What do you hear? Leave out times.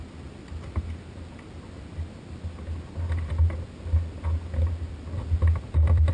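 Hands handling and pressing paper pages of a small book on a desk: faint, irregular soft bumps and rubbing, with a few short sharp taps scattered through.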